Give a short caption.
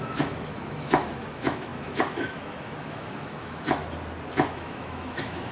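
Kitchen knife chopping green onions on a wooden cutting board.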